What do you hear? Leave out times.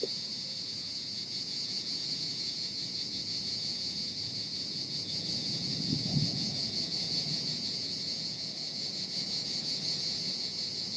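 A dense, steady chorus of insects trilling high and continuously, with a faint low rumble underneath.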